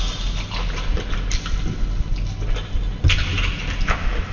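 Close-miked eating sounds of a person chewing boiled prawns in sauce: scattered wet mouth clicks and smacks, with a denser run about three seconds in. A low steady hum lies under it.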